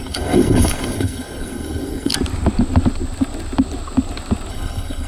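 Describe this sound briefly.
A cast and retrieve with a baitcasting rod and reel from a kayak.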